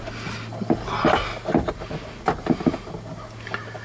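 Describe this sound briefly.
Plastic air-filter housing and panel air filter of a Polaris Ranger UTV being worked loose by hand: scattered light plastic clicks and knocks.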